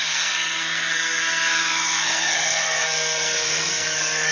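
Radio-controlled Vario Dauphin scale model helicopter with a petrol engine, four-blade main rotor and Fenestron ducted tail rotor, in flight: a steady engine and rotor whine whose pitch dips and rises about halfway through.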